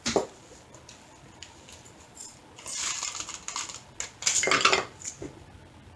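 Small plastic zip bags of diamond-painting drills and a small clear plastic drill container handled on a table: a light click just after the start, then crinkling rustles about three and four and a half seconds in, and another small click.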